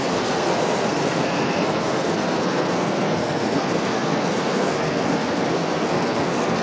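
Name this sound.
river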